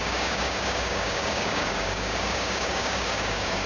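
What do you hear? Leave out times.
Turbocharged Mitsubishi Lancer Evolution four-cylinder engine running under load on a rolling road.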